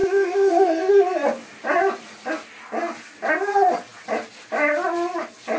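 A dog howling in a wavering, sung-like voice: one long held howl of about a second and a half, then a run of shorter howls that rise and fall in pitch.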